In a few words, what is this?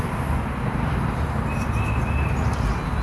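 screwdriver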